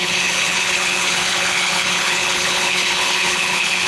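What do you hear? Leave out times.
Small angle grinder with a thin disc grinding bevels onto the edge of a metal spoon. The motor runs steadily with a few constant tones over a loud hissing grind.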